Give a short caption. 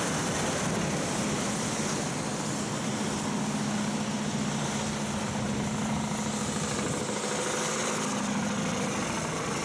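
Heavy diesel trucks on a wet road: a Scania stock truck and trailer passes close with engine and tyre hiss, and the noise fades as it goes away.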